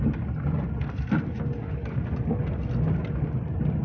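Cabin sound of a Maruti Suzuki Eeco van driving slowly over a rough, stony dirt track. A steady low rumble of engine and tyres runs under light rattling and a few sharp knocks as the body jolts, the loudest about a second in.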